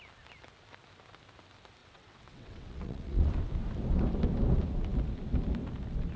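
Thunder rumbling: about two and a half seconds in, a low rolling rumble builds up and carries on, over light rain pattering.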